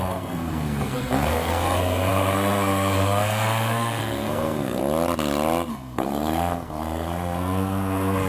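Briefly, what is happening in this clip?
Rally car engines revving up and down hard through the gears on a loose dirt and sand course, the pitch rising and falling again and again.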